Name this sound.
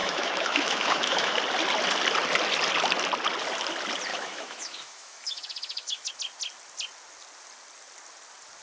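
river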